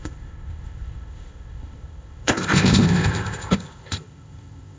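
John Deere E100 lawn tractor's engine cranking on the electric starter for just over a second, starting about halfway in and cutting off abruptly, followed by a single click.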